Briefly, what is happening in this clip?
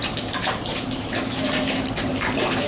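Small fountain jet in a lily pond splashing back onto the water, a steady patter of falling droplets.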